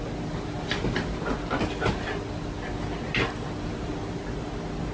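A domestic cat giving a few short, faint cries about one and a half to two seconds in, among small clicks of wooden chopsticks against a ceramic bowl, with a sharper click about three and a half seconds in. A steady faint hum runs underneath.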